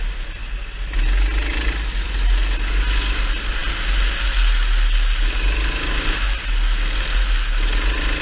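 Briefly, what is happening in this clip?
Kart engine from an onboard camera, revving up and dropping back again and again as the kart accelerates down the straights and lifts for the corners, over a steady low rumble.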